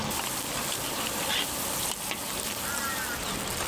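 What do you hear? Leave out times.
Curry paste frying in hot oil in a steel wok.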